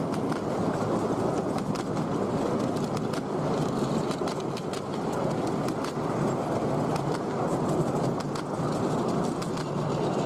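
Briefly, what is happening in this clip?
Miniature railway train approaching and running past, the hum of the locomotive growing as it nears.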